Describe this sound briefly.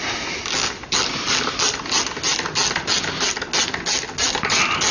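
Hand socket ratchet clicking as it backs out a fastener in quick back-and-forth strokes.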